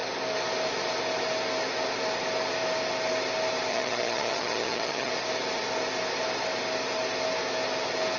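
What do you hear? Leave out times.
Cloudray 50-watt fiber laser engraving through a computer chip: a steady mid-pitched whine over a fan-like hiss from the fume exhaust, starting suddenly as the job begins.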